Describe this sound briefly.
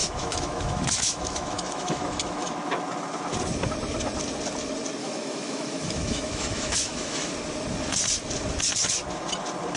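Scattered sharp knocks and clatters of truss lumber being handled, over a steady mechanical drone.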